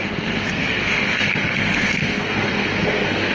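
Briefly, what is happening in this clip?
Pages of Bibles being leafed through: soft paper rustling with scattered small crackles and ticks, over a steady hiss.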